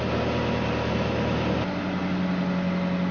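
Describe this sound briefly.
Forklift engine running steadily.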